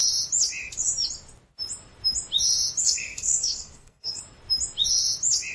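A songbird singing a short phrase of high chirps and whistles, the same recording looped three times, about every two and a half seconds.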